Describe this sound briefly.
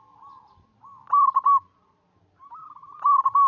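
Zebra dove (perkutut) cooing.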